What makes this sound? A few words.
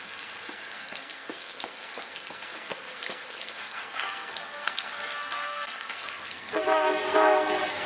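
passenger train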